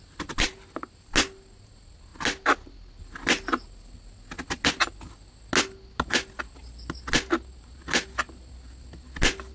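A knife chopping raw taro on a plastic cutting board: a string of sharp knocks as the blade cuts through and strikes the board, at irregular spacing of about one to two a second, some coming in quick pairs.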